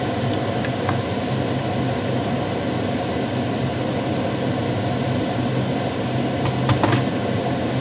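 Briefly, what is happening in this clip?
Dishes and a glass bowl clinking at a kitchen sink, with scattered sharp clinks.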